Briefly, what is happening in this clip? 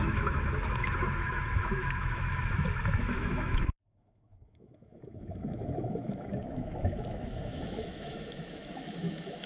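Underwater sound picked up by a dive camera.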